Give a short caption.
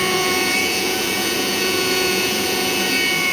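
Dremel rotary tool on a 3D-printed CNC machine running at high speed, its bit milling a carbon fiber sheet, with a vacuum hose drawing off the dust.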